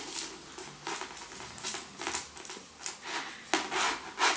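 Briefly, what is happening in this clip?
Irregular light taps, thumps and scuffles of a kitten pouncing and scrambling on a hard floor while batting a feather wand toy, coming in scattered bunches with quiet gaps between.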